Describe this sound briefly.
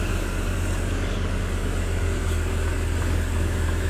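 Diesel engines of a Volvo EC210B long-reach excavator and a Hitachi ZX200 excavator running at a steady, low drone while they dig, with a few faint knocks scattered through.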